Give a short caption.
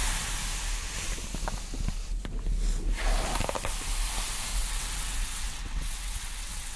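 Close-up rustling.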